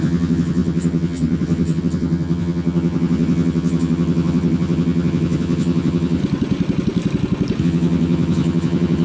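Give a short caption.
A small engine running steadily at an even speed, with a fast, regular putter.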